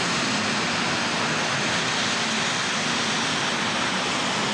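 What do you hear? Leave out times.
International Harvester light super stock pulling tractor's turbocharged engine running flat out under load as it drags the sled, loud.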